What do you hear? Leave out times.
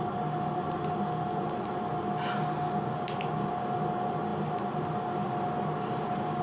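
Sugar wax being pressed onto and pulled off the skin of an underarm, giving faint sticky squishes and a few scattered sharp clicks, over a steady hum with one constant tone.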